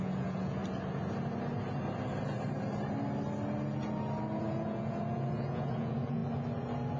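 Mi-8 helicopter's twin turboshaft engines and main rotor heard from inside the cabin: a loud, steady drone with a strong low hum and several fainter whines slowly rising in pitch.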